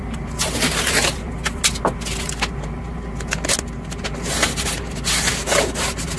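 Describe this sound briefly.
Blue painter's tape being pulled off the roll, torn and pressed down onto the cardboard frame of an air filter and the plastic fan housing: faint, scattered ripping and crackling over a low steady hum.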